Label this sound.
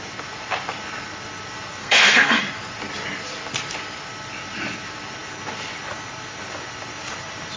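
cough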